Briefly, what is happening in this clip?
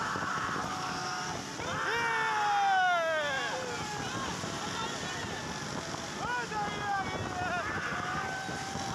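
Several motorcycle engines running in a pack, with wind on the microphone, while people shout and whoop over them.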